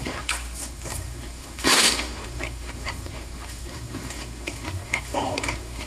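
Close-up chewing of crispy glazed fried chicken (dakgangjeong), with small crunches and mouth clicks throughout and one much louder noisy burst about two seconds in.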